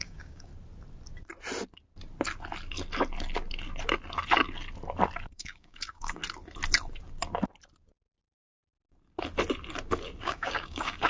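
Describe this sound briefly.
Close-miked chewing and biting of sauce-coated noodle wraps.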